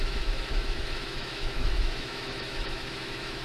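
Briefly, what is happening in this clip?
Gas pump dispensing fuel into a car.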